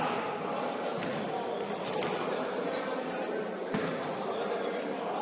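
A basketball bouncing on a gym floor, a few separate thumps, over indistinct voices in the background.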